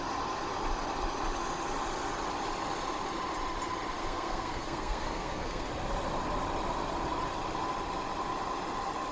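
Heavy diesel machinery of a concrete mixer truck and concrete pump running steadily during a concrete pour: a continuous rumble with a constant hum over it.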